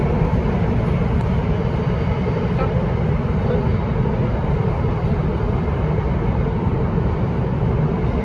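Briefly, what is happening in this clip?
Cabin noise inside a Bombardier Movia C951 metro car running underground: a steady rumble of wheels and running gear.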